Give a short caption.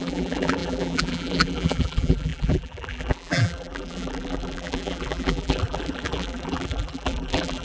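Mountain bike descending a rough, rocky trail: a steady rush of tyre noise broken by frequent sharp knocks and rattles as the bike hits stones and roots.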